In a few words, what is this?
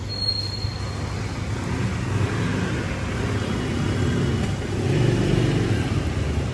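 traffic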